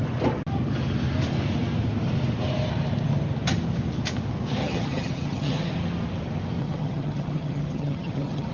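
Street traffic with a vehicle engine running steadily close by, a low even hum, broken by a few short sharp clicks.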